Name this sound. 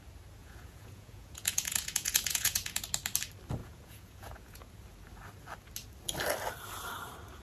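hair clip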